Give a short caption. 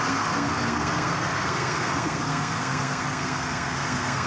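Diesel engine of a Tadano rough-terrain crane running steadily at idle, with the crane set up on its outriggers.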